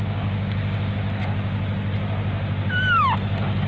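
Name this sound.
animal cry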